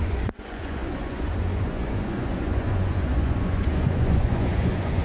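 Floodwater rushing past: a steady, loud rush of muddy water with a low rumble underneath. The sound drops out for an instant about half a second in.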